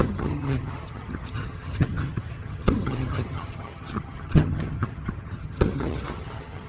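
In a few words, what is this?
tennis ball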